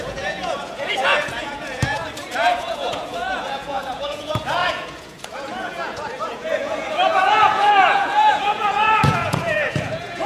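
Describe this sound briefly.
Pitch-side sound of a seven-a-side football match: men on the pitch shouting and calling out to one another, with a few dull thumps of the ball being kicked.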